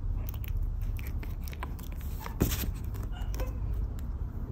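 Soft scattered clicks and rustles of a puppy shifting in a wicker basket and being handled, with one sharper click about two and a half seconds in, over a low steady hum.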